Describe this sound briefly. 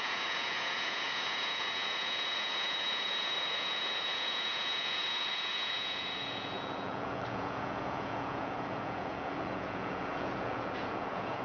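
Twin turbofan jet engines of a Kawasaki C-1 military transport on the runway after landing, a steady high-pitched whine over the jet noise.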